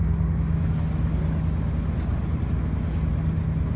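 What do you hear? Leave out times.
Motorized outrigger boat's engine running steadily.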